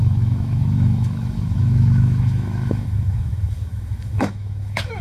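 Two sharp strikes about half a second apart, near the end: weapon blows between armoured fighters in a tournament bout. Under them runs a steady low hum like an idling engine, which fades after about three seconds.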